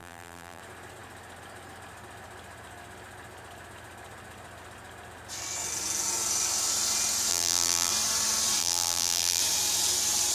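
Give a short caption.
Tractor engine running at idle.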